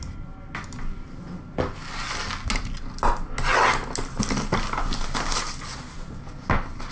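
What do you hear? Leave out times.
Hockey card packs being torn open and their wrappers crinkled, with cards and hard plastic card holders handled on a counter.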